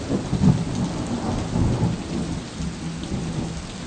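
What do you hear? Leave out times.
Thunderstorm.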